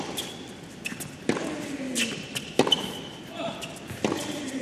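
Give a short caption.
Tennis rally on an indoor hard court: a serve.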